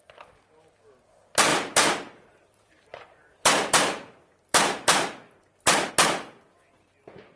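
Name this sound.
pistol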